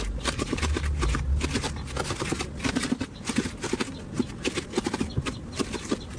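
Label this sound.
trowel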